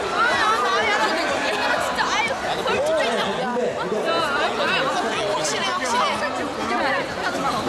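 Crowd chatter: many voices talking over one another, with a man speaking into a handheld microphone over the din.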